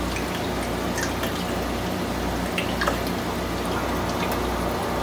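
Aquarium water trickling and bubbling at the tank surface, with a few faint drips, over a steady low hum.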